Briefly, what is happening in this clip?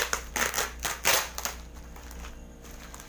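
Plastic parcel packaging being torn open and crinkled by hand.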